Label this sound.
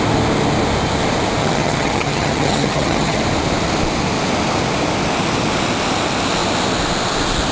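ocean waves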